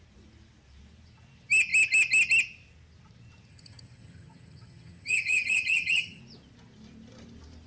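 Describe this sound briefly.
A lory (red parrot) calling.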